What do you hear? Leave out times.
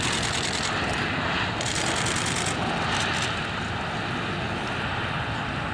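Four-engine Airbus A340 jet airliner at takeoff power, its engines giving a steady, loud rumble as it rolls down the runway and lifts off, with a hiss that swells and fades now and then.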